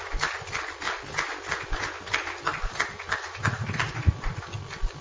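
Scattered handclaps from a few people: sharp, separate claps at an uneven pace of roughly four a second, with a few faint low thumps among them.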